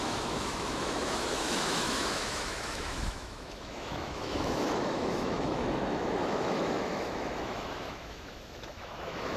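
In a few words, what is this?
surf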